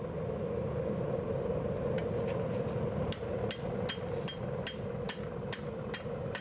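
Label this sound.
hammer and anvil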